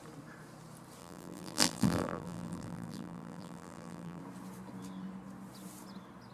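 A nanny goat bleating low and drawn-out to her young kids, with two sharp knocks close together about one and a half seconds in.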